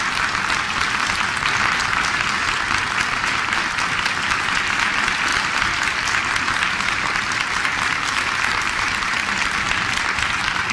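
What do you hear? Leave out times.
Theatre audience applauding, a steady dense clapping that holds at an even level.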